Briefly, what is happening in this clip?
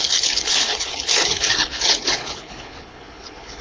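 A baseball-card pack wrapper being torn open and crinkled.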